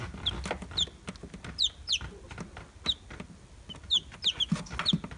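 Newly hatched chicks peeping: short, high chirps, a couple each second.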